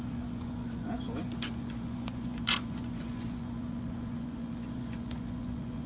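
Steady high-pitched chorus of crickets over a low steady hum, with one sharp click about two and a half seconds in.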